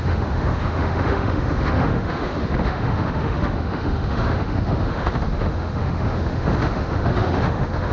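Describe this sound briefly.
Motorcycle running at highway speed and picking up pace, its engine a steady low rumble under wind rushing over the microphone.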